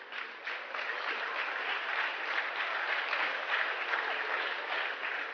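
Audience applauding, building over the first second or two and easing off near the end.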